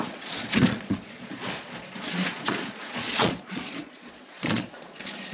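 Sheets of flattened cardboard being handled, flexed and swung about, rustling and scraping in irregular bursts with a few light knocks.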